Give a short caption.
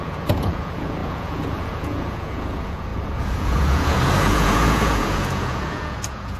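Paccar 440 bhp six-cylinder diesel engine of a DAF XF106 truck idling steadily, a deep even rumble.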